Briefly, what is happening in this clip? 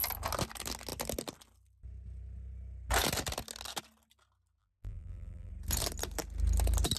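Car tyre rolling over and crushing hard plastic toys one after another: about five separate bursts of cracking and breaking plastic.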